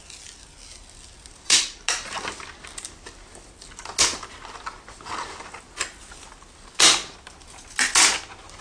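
Thin wood veneer being peeled by hand off a fibreboard cupboard door panel: about five sharp cracks as it tears away where it was glued, two of them close together near the end, with faint crackling tearing between.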